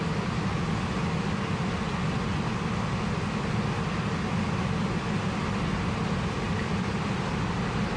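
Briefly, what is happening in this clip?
Steady low rumble and hiss of background noise, unchanging throughout, with no distinct events.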